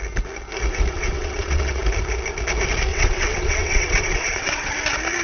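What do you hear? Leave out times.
Dual brushed electric motors and geared drivetrain of an RC rock crawler whining and straining as it climbs over rocks, heard from a camera mounted on the chassis, with a heavy low rumble of the chassis jolting on the rocks. The sound cuts out sharply for a moment several times.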